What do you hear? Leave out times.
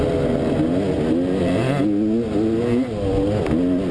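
Dirt bike engine close by, revving up and easing off again and again with the throttle, with other dirt bikes running ahead.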